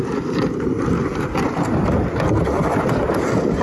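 Loaded plastic sled dragged over a thin layer of snow on gravel: a continuous rough scraping rumble with small crackles through it.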